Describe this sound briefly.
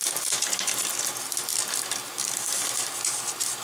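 Scattered light clicks, taps and rustles of hands working on computer hardware in an aluminium open-air mining-rig frame.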